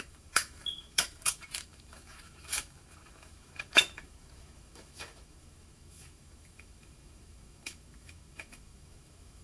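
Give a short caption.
A power adapter's cardboard box being opened by hand and the adapter taken out: scattered clicks and taps of card and plastic packaging.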